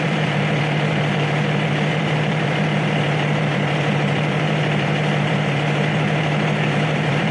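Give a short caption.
A fire ladder truck's diesel engine runs steadily at raised revs, powering the aerial ladder's hydraulics as the ladder is moved.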